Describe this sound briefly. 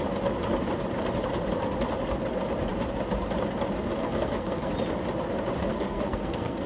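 G-scale model train, an NS 1844 electric locomotive hauling sixteen freight wagons, running on brass track: a steady motor-and-wheel hum and rumble with light clicks from the rails.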